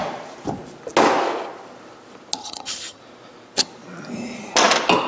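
Short bursts of compressed air hissing from an air chuck pressed onto a lawn tractor tire's valve stem as the tire is inflated. There is a cluster of bursts at the start, one sharp burst about a second in, then a quiet stretch before two more bursts near the end.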